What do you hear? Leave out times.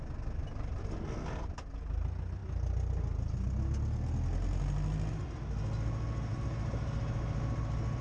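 Ursus tractor's diesel engine heard from inside the cab.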